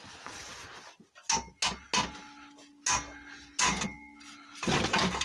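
Hammer blows on the steel hanger of a Peugeot 106's rear exhaust silencer, knocking the rubber silent-block mount loose. Five sharp metallic strikes come quickly one after another, with a faint ringing tone hanging on between them, then a longer, rougher noise near the end.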